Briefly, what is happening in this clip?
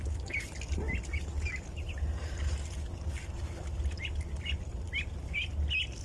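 A flock of ducklings and chicks peeping.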